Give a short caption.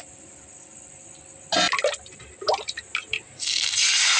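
Rice-batter chilka roti sizzling in oil on a hot tawa. The hiss comes in two loud spells, each starting suddenly, with a quieter gap between them. Sharp clicks of a utensil on the pan run throughout.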